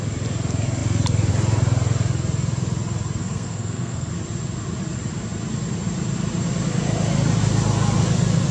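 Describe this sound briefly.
Outdoor background noise: a low rumble that swells and fades several times, like passing traffic or wind, under a thin steady high whine, with a few faint clicks.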